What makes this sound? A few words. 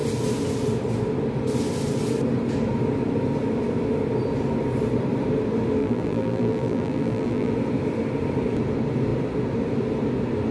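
machine hum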